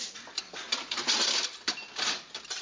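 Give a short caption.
Dishes, bowls and cutlery clinking and knocking together as meals are handled at a servery counter, a quick run of short sharp clinks with background voices.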